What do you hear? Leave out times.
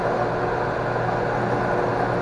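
Metal lathe running steadily with its spindle turning, a constant mechanical hum.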